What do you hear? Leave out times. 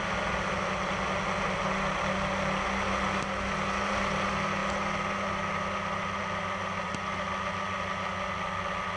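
Multirotor drone's motors and propellers running steadily in flight: a constant whine whose pitch wavers slightly now and then as it holds position.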